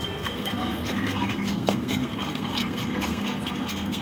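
A poodle sniffing and licking along a tiled floor for the last crumbs of its food, making faint, quick, irregular snuffles and small mouth clicks.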